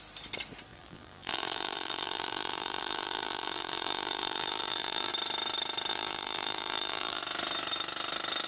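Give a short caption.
Pneumatic breaker (air-powered jackhammer) hammering into a concrete pile head, breaking the concrete away down to its steel reinforcing bars.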